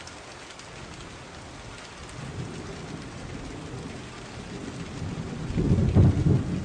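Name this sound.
thunderstorm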